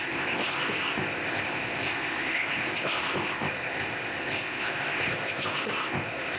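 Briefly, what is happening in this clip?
Hardinge CNC chucker lathe running a production cycle on brass bushings under flood coolant: a steady motor and spindle hum, with frequent irregular light clicks and ticks as the tool cuts and brass chips fly.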